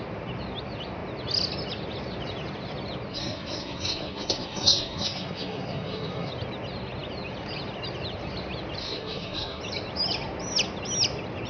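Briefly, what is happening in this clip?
Baby chicks peeping: many short, high, falling peeps that come in bursts with lulls between, over steady background noise.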